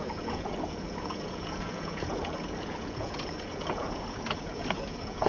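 Water lapping against a small fishing boat's hull, with a hooked fish splashing at the surface beside the boat and scattered small clicks; one sharp knock or splash stands out about five and a half seconds in.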